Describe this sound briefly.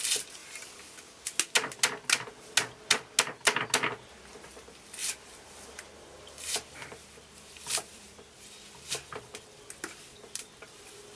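Knife chopping long green beans on a wooden chopping board: sharp knocks.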